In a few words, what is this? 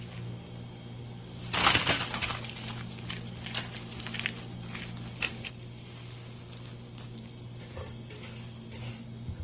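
plastic gloves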